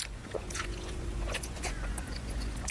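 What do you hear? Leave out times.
Close-up chewing and lip-smacking of soft stewed pork leg eaten by hand, with many irregular wet mouth clicks and smacks.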